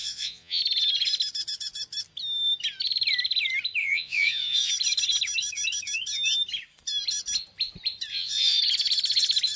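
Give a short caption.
Bird-lure recording of prinias (prenjak) chattering noisily together with common iora (cipoh) calls.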